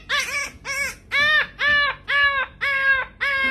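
Small puppy screaming while being combed: seven high, arched cries, about two a second. It is a dramatic protest at light grooming.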